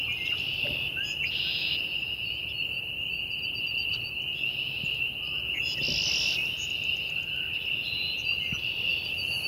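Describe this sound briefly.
Red-winged blackbird singing.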